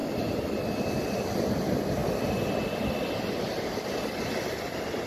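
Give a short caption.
Ocean surf breaking and washing up the beach, with wind buffeting the microphone.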